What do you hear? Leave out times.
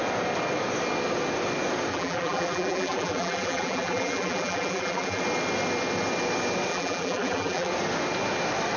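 Three-layer blown film extrusion line running: a loud, steady rush of air from its blowers and motors, with faint steady whining tones over it.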